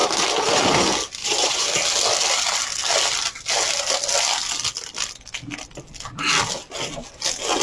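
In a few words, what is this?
plastic bag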